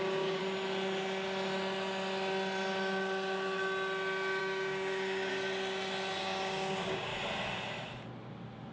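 Avid CNC router spindle milling a plywood jig: a steady whine over a cutting hiss as the bit cuts into the plywood. The cutting noise drops away about seven and a half seconds in, leaving a quieter hum.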